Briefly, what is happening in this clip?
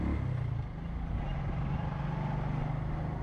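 Small motorcycle engine running steadily while riding at low speed, heard from the bike itself along with road noise.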